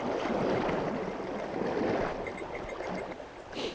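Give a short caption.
River water sloshing and splashing close by, in uneven surges, as a wading angler moves through shallow current.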